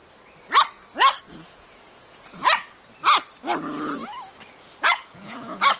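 Puppies barking in play: six short, high yaps in three pairs about half a second apart, with a longer, lower growl between them near the middle.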